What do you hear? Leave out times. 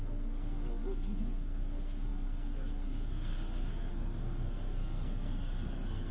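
Car engine idling, heard from inside the cabin.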